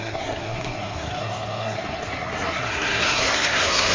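Model turbine jet engine noise, a steady whine over a low hum, swelling about three seconds in into a sweeping whoosh as a jet passes.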